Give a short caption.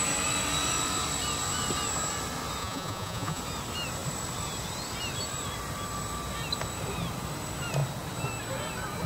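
Distant motors of a four-engined RC model flying boat, a scale Short S.26, passing by.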